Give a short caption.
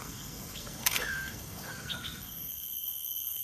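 Forest birds calling.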